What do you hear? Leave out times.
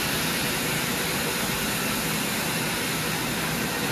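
Sawmill band saw running loud and steady while cutting a teak log on the carriage.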